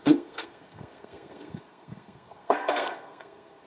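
Handling of a metal tin of bitumen blacking and a long-handled brush: a sharp knock about a third of a second in and a lighter click just after, then a short rasping sound about three seconds in.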